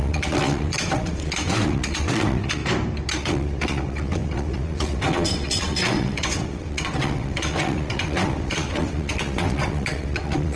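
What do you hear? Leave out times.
Irregular metallic clicking and clanking from work on an electric locomotive's bogie and brake gear, over a steady low hum.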